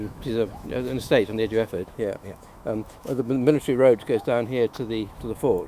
Efford Walk Two: About track by subway - About track by subway
Plymouth, UK, 24 September 2010